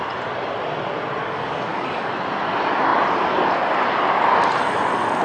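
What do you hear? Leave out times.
Boeing 737 jet airliner on final approach.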